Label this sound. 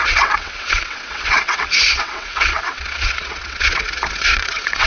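footsteps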